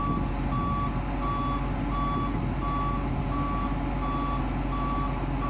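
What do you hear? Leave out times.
Heavy diesel machinery running with a steady low hum.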